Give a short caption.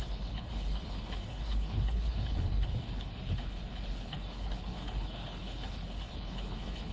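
Chevrolet Bolt electric car driving on wet roads in the rain.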